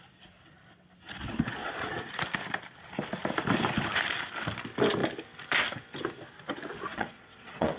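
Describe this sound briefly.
Cardboard box and packaging being handled and opened: cardboard scraping and rustling, with plastic crinkling and sharp knocks and clicks, in irregular bursts with short pauses.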